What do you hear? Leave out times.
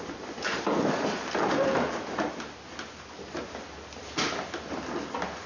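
Plastic car bumper cover and its push clips being fitted by hand: scattered knocks and clicks as the panel is worked and clips are pressed into place.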